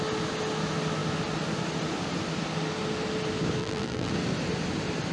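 KTM ETS electric train beside the platform, giving a steady whirring hum from its onboard equipment, with a low steady tone and a higher tone that fades in and out.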